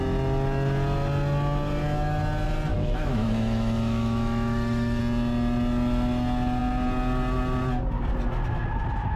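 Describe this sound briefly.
A racing kei car's engine running hard in the cabin.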